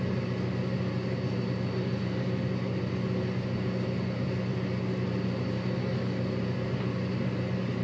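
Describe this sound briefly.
Steady low mechanical hum with a thin high whine above it and a light hiss, unchanging throughout.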